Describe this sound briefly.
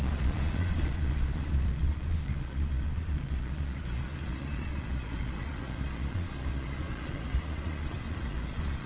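Double-stack intermodal container train's well cars rolling past, their wheels rumbling steadily on the rails.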